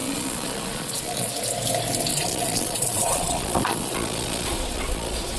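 Water running into the tub of an Aftron AFWA1400 top-loading automatic washing machine as it fills, with a single sharp click about three and a half seconds in.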